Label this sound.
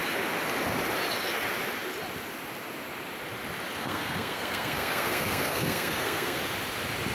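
sea waves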